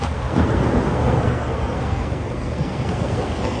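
Surf washing on a sandy beach: a steady rushing noise.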